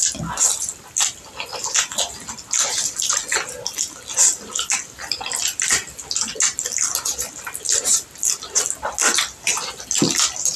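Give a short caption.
Close-miked slurping and chewing of chow mein noodles by two people eating with forks: a constant, irregular run of short wet slurps and smacks.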